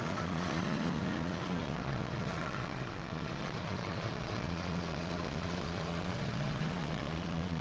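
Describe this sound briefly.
Scania fire engine's diesel engine running as it pulls out of the station bay and drives off, its revs rising and falling in several waves through the gears.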